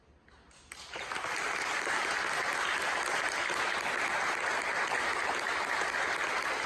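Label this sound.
applause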